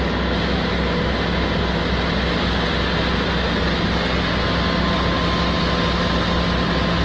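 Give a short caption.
Fire engine's engine and pump running steadily, a constant loud drone with a low hum and faint steady whines above it, while it supplies water to the hoses and aerial ladder.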